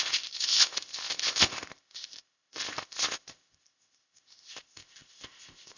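Foil Pokémon trading-card booster pack wrapper being torn open and crinkled, in crackling bursts through the first two seconds and again around three seconds in. After that come only faint light ticks of the cards being handled.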